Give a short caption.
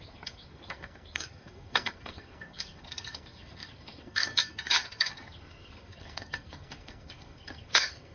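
Scattered light metal clinks and taps of bolts, washers and steel square tubing being handled and fitted together. Some clinks ring briefly.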